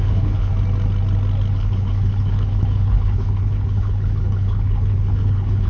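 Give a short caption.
Dodge Charger SRT Hellcat's supercharged 6.2-litre V8 idling steadily through its quad exhaust, a deep, low-pitched sound.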